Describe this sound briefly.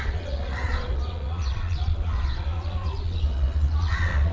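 Crows cawing several times over a low rumble that grows steadily louder as a diesel locomotive approaches.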